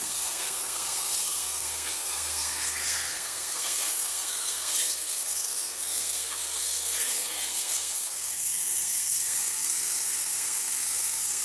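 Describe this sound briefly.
Gas welding torch flame hissing steadily as it heats a cast iron casting, the heating stage of a flame-spray weld repair.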